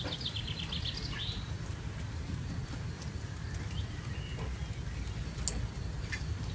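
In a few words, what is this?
pigeon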